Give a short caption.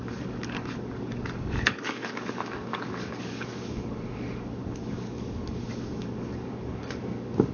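Black electrical tape being pulled off the roll and pressed onto the corners of cut-down cardboard box trays, with a few sharp scissor snips cutting the tape. The handling comes as scattered clicks and rustles over a low steady hum.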